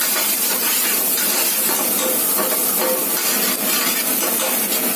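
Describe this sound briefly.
Chopped onion and vegetables sizzling in hot oil in a shallow pan over a gas burner. A spatula scrapes and knocks against the pan as the food is stirred.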